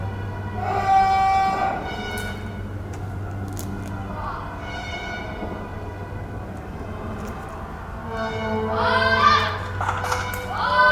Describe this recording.
Vuvuzelas, shouts, screams and fireworks after Holland-Uruguay